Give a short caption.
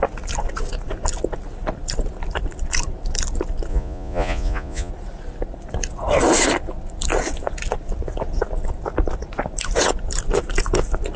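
Close-miked eating: bites into glazed sausage and lettuce leaves, with wet chewing and a steady run of small mouth clicks and crackles.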